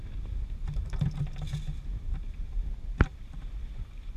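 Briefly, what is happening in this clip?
Scissors snipping a small baitfish into pieces on a plastic bucket lid.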